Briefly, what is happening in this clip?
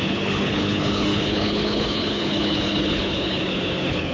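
Motorcycle engine running under steady throttle while riding along a road, its note holding fairly even with small rises and falls, with wind rushing over the microphone.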